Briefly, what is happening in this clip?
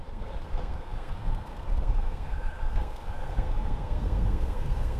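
Wind buffeting the microphone, a heavy fluttering rumble, with a faint steady engine hum underneath.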